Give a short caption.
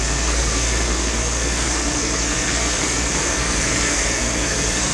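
Steady road noise inside a Volkswagen camper's cab while driving: engine running with a low rumble, and tyres hissing on the rain-soaked road.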